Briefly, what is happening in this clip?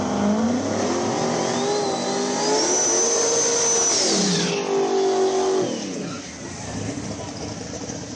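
Boosted small-block drag car engine revving and accelerating hard, with a high whine that climbs in pitch, holds.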